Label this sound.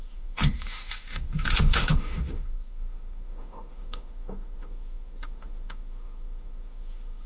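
cracks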